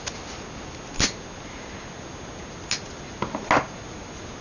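Four sharp, irregularly spaced clicks over a steady hiss, the third the loudest: lip pops and smacks as a man puffs on his tobacco pipe.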